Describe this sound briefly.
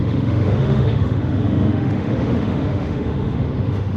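Motorised tricycle's motorcycle engine running steadily, with road and wind noise, heard from inside its moving sidecar.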